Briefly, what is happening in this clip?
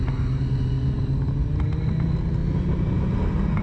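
Triumph Street Triple's three-cylinder engine under way, revs climbing and dropping again and again as the bike accelerates and backs off through the bends, over a steady rush of riding noise.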